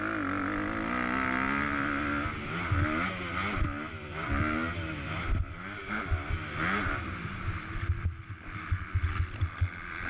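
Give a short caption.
Motocross bike engine heard from on board, revving up and down over and over as the rider accelerates and shuts off around the track, with frequent short knocks as the bike bounces over the ruts.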